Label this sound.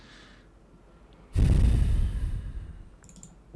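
breath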